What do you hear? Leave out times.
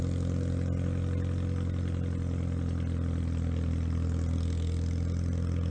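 International Harvester TD-6 crawler tractor's four-cylinder diesel engine running close by while it tows a tire drag through snow.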